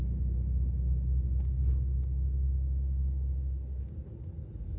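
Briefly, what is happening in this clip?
Low, steady engine drone and road noise heard inside a truck's cab while driving.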